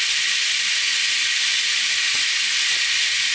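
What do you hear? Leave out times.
Steady rushing hiss of air and engine noise inside an Airbus A380 passenger cabin in flight.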